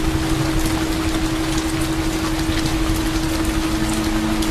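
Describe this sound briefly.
Steady rain falling, with drops pattering on a surface. A steady low hum tone runs under it, and softer sustained tones come and go.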